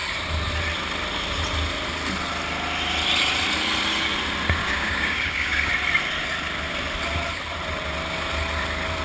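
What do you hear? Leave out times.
Go-kart driven hard around a track, heard from the driver's seat: a steady rush of motor and road noise, with a motor note that rises and falls as the kart speeds up and slows for the corners.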